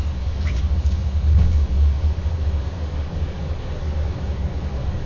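Steady low rumble of air buffeting the Airbus A330-300's landing gear as it extends, heard in the cockpit, with a sharp click about one and a half seconds in.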